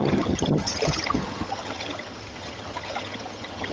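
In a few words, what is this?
water lapping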